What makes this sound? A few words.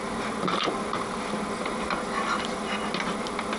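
probe handling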